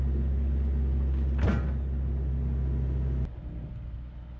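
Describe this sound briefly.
Kubota KX121-3 mini excavator's diesel engine running steadily under load while loading logs.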